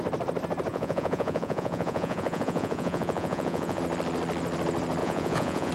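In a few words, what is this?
helicopter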